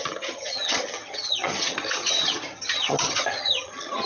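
A small bird's high chirps, each sliding quickly downward, repeated about once a second, with a few sharp clicks between them.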